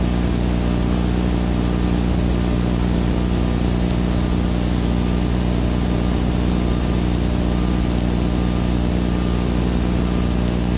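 Steady low electrical hum with an even hiss underneath: the noise floor of the tape playback and transfer, with no recorded picture or sound.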